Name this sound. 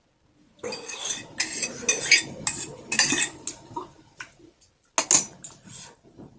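spoon and bowl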